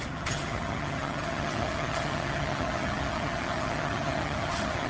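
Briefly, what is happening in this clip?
WAG5P electric locomotive's blowers and auxiliary machines running up at start-up.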